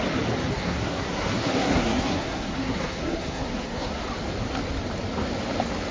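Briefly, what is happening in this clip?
Sea waves washing onto the shore in a steady noisy wash, with three bigger surges as larger waves break.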